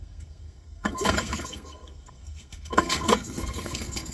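Mariner 2.5 hp two-stroke outboard being pull-started with the choke on: a first pull about a second in, then on a second pull a little before three seconds in it catches and keeps running steadily.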